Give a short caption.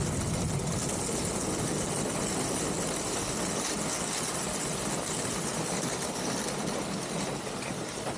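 Rushing wind on the sled-mounted camera microphone and the ski runners hissing over snow as the rocket sled coasts with its motor not firing. It slowly fades as the sled loses speed.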